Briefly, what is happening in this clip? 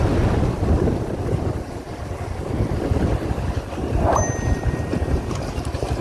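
Motorcycle engine running at low speed while riding along a street, with wind rumble on the microphone.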